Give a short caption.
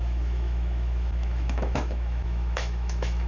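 Steady low hum with a few short, sharp clicks and taps from handling small items: satin scrunchies being taken from a plastic drawer organiser and set down.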